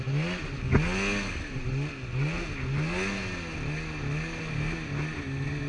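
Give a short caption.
Snowmobile engine under way.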